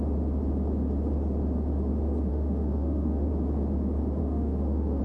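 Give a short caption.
Steady cabin noise of an Airbus A320-216 in flight, heard from a window seat by the wing: engine and airflow rushing over a strong, constant low hum.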